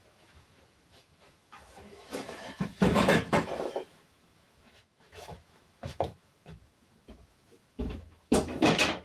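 Two bursts of clattering knocks and clicks, one about two and a half seconds in and a longer one about eight and a half seconds in, with a few lighter clicks between.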